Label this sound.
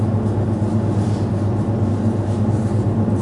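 bread dough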